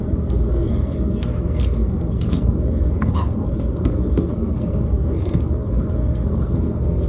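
Steady low hum of a quiet room with faint, scattered small clicks of hands handling battery leads and wires.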